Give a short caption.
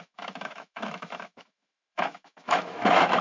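Littlest Pet Shop plastic toys and playset handled on a wooden floor: a string of small plastic clicks and clatters.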